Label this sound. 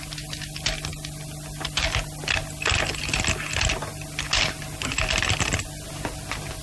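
handling clicks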